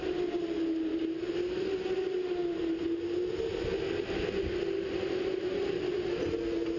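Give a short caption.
Electric go-kart motor whining while driving, its pitch rising and falling with speed through the corners, over a steady hiss.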